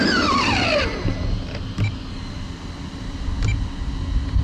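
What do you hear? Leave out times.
Brushless electric motor of an MJX 10208 V2 RC monster truck whining as it accelerates and slows on a 4S battery.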